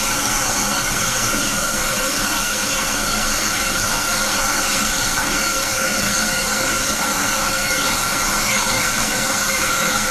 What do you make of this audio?
Sound effects > Objects / House appliances
A toilet flushing.